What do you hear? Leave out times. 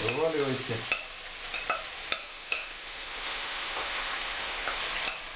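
Chopped bracken fern sizzling as it is tipped into a frying pan of very hot oil for deep-frying, with frequent sharp metallic clinks as the saucepan is knocked against the pan to shake out the last pieces.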